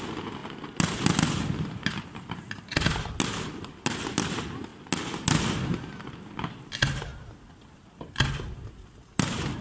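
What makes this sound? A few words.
fireworks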